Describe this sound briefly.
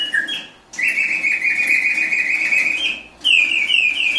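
Singing-bird automaton in an antique clock: its bellows-driven whistle plays a mechanical birdsong of rapid warbling trills and falling phrases.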